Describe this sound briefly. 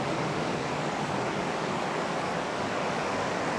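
Tortum Waterfall and the white-water cascades below it, rushing over rocks: a loud, steady rush of falling and tumbling water.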